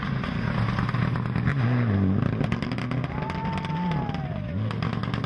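Mitsubishi Lancer Evolution rally car's turbocharged four-cylinder engine at full throttle. The pitch drops and climbs back several times as the driver lifts off and changes gear, with sharp crackles from the exhaust and a high whistle falling in pitch midway.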